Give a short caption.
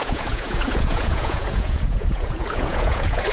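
Wind buffeting the microphone in a low rumble, over water slapping and splashing around a kayak paddled on choppy water, with irregular short splashes from the paddle blades.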